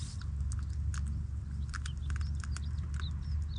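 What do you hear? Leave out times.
Soup poured from a small camping pot into a cup: a run of light splashes, drips and trickling clicks over a steady low rumble.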